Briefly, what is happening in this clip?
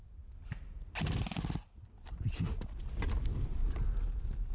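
Airsoft electric gun firing full-auto.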